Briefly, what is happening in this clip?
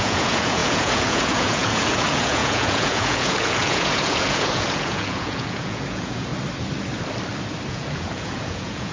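River water rushing over a small rock cascade into a pool, a steady full hiss of white water.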